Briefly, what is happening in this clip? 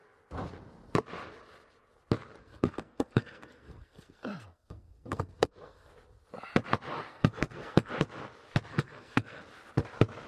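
Basketballs bouncing hard on a concrete floor and banging off the hoop, a rapid series of separate thuds, each echoing in a large empty metal-walled barn.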